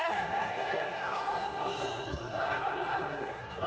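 Dodgeball bouncing and thudding a few times on an indoor court floor, with players' voices calling out in the echoing hall.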